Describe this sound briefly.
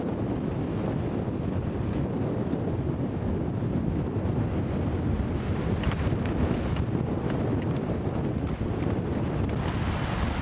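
Wind buffeting the microphone over the rush of choppy water past a sailing yacht's hull as it sails fast in strong wind.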